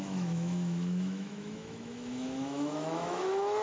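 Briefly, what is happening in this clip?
Supercar engines accelerating hard in three spliced clips. First a Lamborghini Aventador's V12 note dies away.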